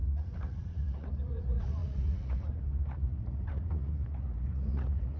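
Steady low rumble of car engines running, with people talking and scattered clicks and clatter over it.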